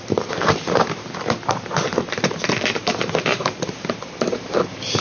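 Plastic packaging crinkling and crackling in irregular sharp clicks as it is pulled and worked at by hand to get it open.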